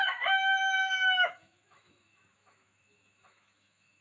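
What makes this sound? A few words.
rooster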